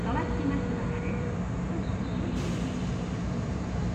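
Kintetsu electric commuter train standing at the platform, its onboard equipment humming steadily, with brief bits of a station announcement voice near the start.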